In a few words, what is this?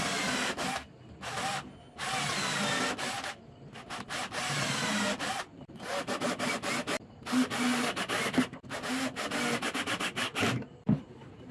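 cordless drill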